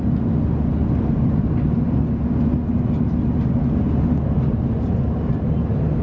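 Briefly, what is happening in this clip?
Airliner cabin noise aboard an Airbus A340-300: a steady low rumble of engines and airflow with a constant hum, and a few faint light clicks.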